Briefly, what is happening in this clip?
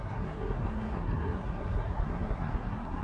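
Car driving at steady speed, heard from inside the cabin: a continuous low rumble of road and engine noise.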